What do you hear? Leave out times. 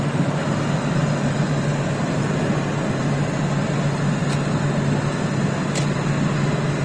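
Steady cruising drone inside the cab of a 1999 Ford F-350 pickup at highway speed: a constant low hum from the drivetrain with road and wind noise over it, and a couple of faint clicks.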